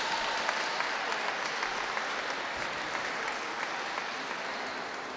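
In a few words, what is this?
applause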